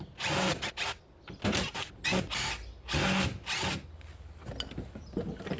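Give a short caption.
Scattered knocks and clatter of wooden boards and tools being handled and set down on a plastic workbench.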